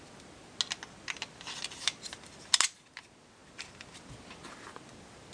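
A .380 pocket pistol being put back together by hand: a run of small sharp metal and polymer clicks and scrapes as the slide is handled and fitted onto the frame, the loudest click about two and a half seconds in.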